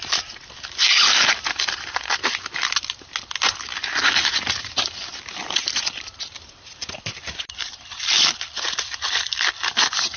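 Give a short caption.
Corn plants rustling and tearing as ears of corn are broken off the stalks.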